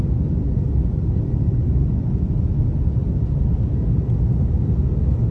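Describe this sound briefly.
Steady low rumble of an airliner's jet engines heard inside the cabin while the plane is on the runway for takeoff.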